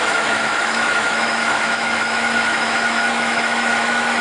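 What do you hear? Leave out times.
Optimum 9200 high-speed blender with a 3 hp motor, running on high and blending corn, cashews and water into a hot soup.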